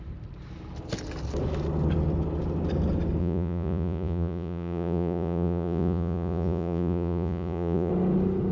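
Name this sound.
boat engine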